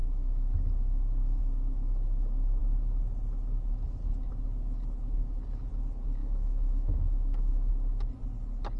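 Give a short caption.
Car cabin rumble as it drives slowly over a rough grass track.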